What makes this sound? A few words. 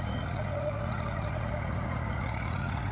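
tractor engine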